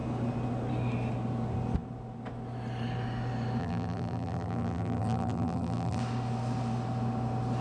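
Claw machine running with a steady low mechanical hum, and one sharp click about two seconds in.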